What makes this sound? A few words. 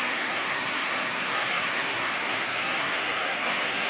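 rain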